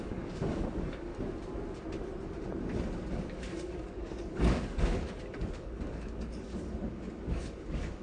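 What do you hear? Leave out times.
Hong Kong double-decker electric tram running on its rails.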